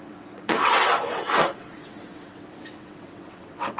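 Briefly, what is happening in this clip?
Sheet-metal radiator and grille shell scraping and knocking as it is handled and set into place on the welder.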